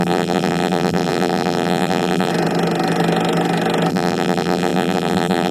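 Steady low hum with even background hiss and no distinct event: the faint noise floor of a silent cine-film transfer.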